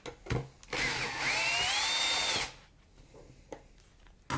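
Cordless drill-driver backing out a bolt from the exhaust's mounting bracket. Its motor runs for under two seconds, with a whine that rises and then holds steady. There is a click before it and a few sharp clicks near the end.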